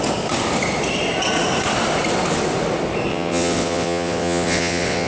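Badminton rally: sharp cracks of rackets striking the shuttlecock, the loudest just under two seconds in, with short squeaks of shoes on the court floor. Spectators chatter underneath in a large, echoing hall.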